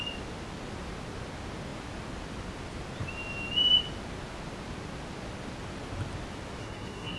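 Osprey giving three short whistled calls a few seconds apart, each a single slightly rising note, the middle one the loudest, over a steady hiss.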